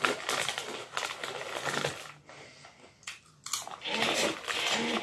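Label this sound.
crisps chewing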